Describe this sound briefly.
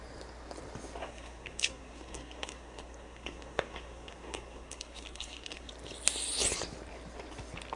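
Close-up mouth sounds of eating a crispy-skinned chicken drumstick.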